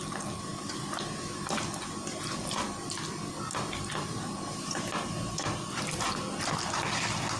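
Fish steaks being squeezed and turned by hand in a thick, wet masala paste in a stainless steel bowl: faint squelching with irregular light clicks.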